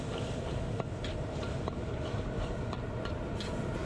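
Metal wok spatula clanking and scraping against a large iron wok while noodles are stir-fried, irregular sharp clanks two or three a second over a steady low rumble and sizzle.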